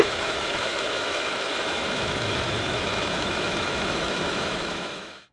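A 6 mm router round-over bit spinning in a milling machine, cutting a radius along the edge of a 10 mm aluminium piece: a steady cutting noise with a high whine. It starts sharply just after the start and stops about five and a half seconds in.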